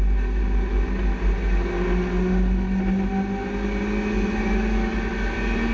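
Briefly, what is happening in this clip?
BMW Compact race car's engine heard from inside the stripped cabin, pulling hard on track.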